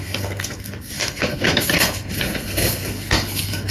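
Paper instruction sheets rustling and being shuffled by hand, with soft irregular clicks and crinkles.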